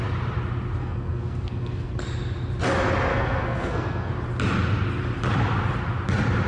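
Basketball bouncing on a hardwood gym floor, with a few separate bounces, the last ones in a dribbling rhythm about a second apart, echoing in the large gym over a steady low hum.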